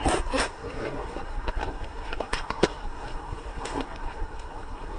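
Close-miked eating: a person shovelling rice into the mouth from a bowl with chopsticks and chewing, with a cluster of loud mouth noises in the first half-second and scattered small clicks after, over a steady low hum.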